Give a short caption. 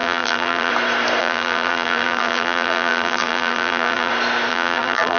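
Wooden spoon stirring thick chili in a pot.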